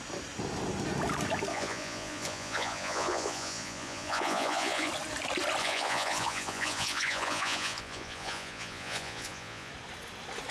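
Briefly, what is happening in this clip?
Tropical forest ambience: insects buzzing steadily, with a stream trickling.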